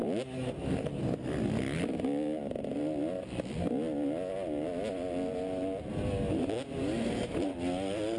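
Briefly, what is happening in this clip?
Dirt bike engines revving up and dropping back again and again as the rider accelerates and shifts through the gears, heard from the rider's helmet camera.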